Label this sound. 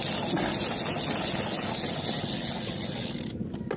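engine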